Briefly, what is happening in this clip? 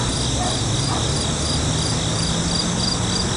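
A steady, high-pitched background chorus of singing insects, pulsing rapidly.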